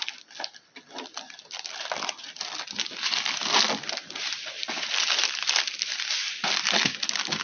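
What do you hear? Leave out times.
Clear plastic packaging crinkling and rustling as hands unwrap a diamond-painting accessory pack and handle small plastic bags of drills.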